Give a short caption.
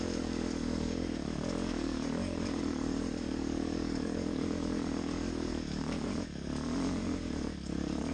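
Motorcycle engine running steadily.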